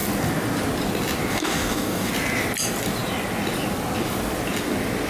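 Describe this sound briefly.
A person eating rice and fish curry by hand: wet chewing and squishing of food, with a few scattered sharp clicks over a steady background hiss.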